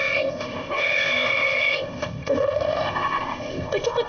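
A high voice singing two long held notes, then a short quick warbling note about two and a half seconds in.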